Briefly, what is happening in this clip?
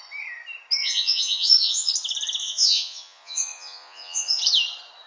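Songbirds singing.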